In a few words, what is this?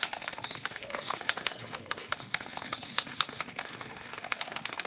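clicking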